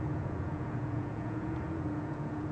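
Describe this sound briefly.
Chihuahua al Pacífico (Chepe) passenger train running steadily: the constant drone of its diesel locomotive, with a steady hum over a low rumble.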